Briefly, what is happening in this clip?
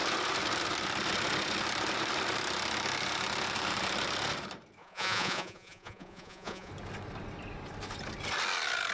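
Cordless reciprocating saw running steadily as it cuts slowly through the copper-tube end of an air-conditioner condenser coil.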